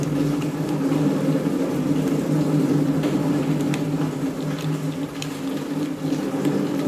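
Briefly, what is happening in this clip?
A steady low hum with a few fixed pitches fills the background, and a few faint light clicks come from a precision screwdriver working tiny screws out of a phone's plastic frame.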